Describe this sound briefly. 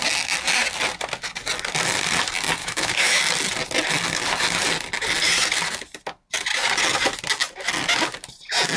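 Inflated latex 260Q modelling balloons being twisted and rubbed together by hand: a steady, scratchy rubbing.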